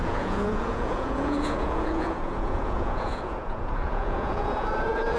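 Wind rushing over a helmet-mounted microphone as an electric motorcycle pulls away, with no engine sound, only faint whines rising in pitch about half a second in and again near the end as it picks up speed.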